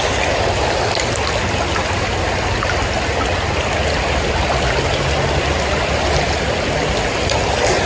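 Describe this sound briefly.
Creek water running steadily over a shallow, rocky riffle, with a few faint, brief clicks here and there.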